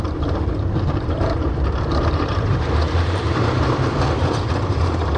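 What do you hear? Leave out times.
Schwarzkopf Galaxi steel roller coaster train running on its track, heard from on board.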